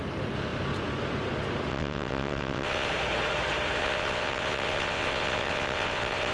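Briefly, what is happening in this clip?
A motor vehicle engine idling with a steady rumble.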